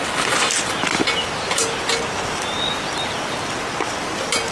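A few scattered sharp clicks and taps from handling around a folding steel wood-burning camp stove and its hot coals, over a faint outdoor background, with a brief thin whistle near the middle.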